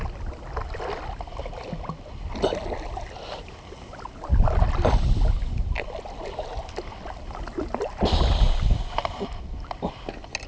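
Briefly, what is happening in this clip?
Water slapping and gurgling against a plastic kayak hull as it drifts fast with the wind.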